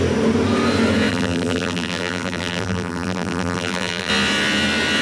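Electric bench grinder running with a steady hum. About three and a half seconds in, a hiss rises as a steel scissor blade is pressed against the spinning wheel.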